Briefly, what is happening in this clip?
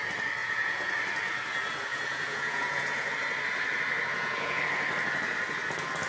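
HO scale model F3A diesel locomotive running with its DCC sound decoder playing a diesel engine sound through a small onboard speaker, mixed with the whir of its motor and wheels on the rails. The sound is steady but grows louder and softer a few times as the locomotive circles the track.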